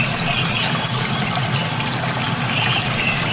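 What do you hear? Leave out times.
Muddy water sloshing and dribbling as hands work through a flooded mud pit, feeling for fish. Short high chirps come and go throughout.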